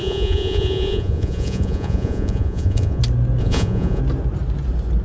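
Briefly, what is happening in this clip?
Car horn sounding two long blasts.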